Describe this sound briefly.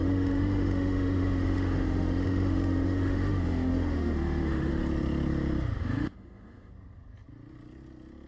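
Dirt bike engine running as the bike rides along a trail, its speed rising and falling a little.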